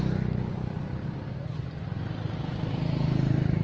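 A motor vehicle engine running, its hum swelling louder just after the start and again near the end.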